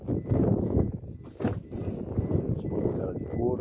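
Mostly speech: a voice talking in short phrases that the transcript did not catch.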